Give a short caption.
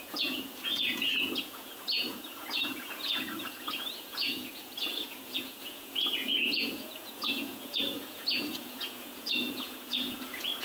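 Marker squeaking on a whiteboard as letters are written.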